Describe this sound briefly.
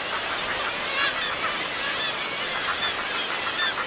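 A seabird colony calling: many birds giving short, harsh calls at once, overlapping densely throughout, over steady wind and surf noise.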